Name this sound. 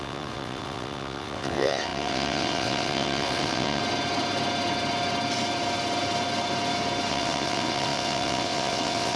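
lathe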